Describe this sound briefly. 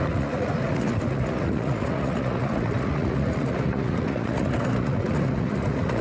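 Miniature railway train running along the track, a steady rumble of wheels on rails with faint clicks and rattles from the carriage.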